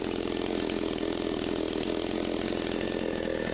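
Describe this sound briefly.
Chainsaw running steadily in a cut.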